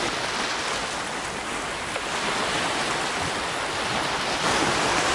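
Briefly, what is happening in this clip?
Small Mediterranean waves breaking and washing up over a coarse sand and shingle beach.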